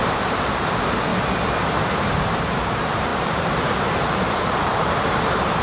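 Steady background rush of outdoor ambient noise, even and unbroken, with no distinct events.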